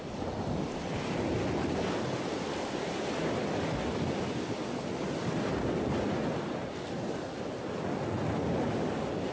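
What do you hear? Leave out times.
Ocean surf.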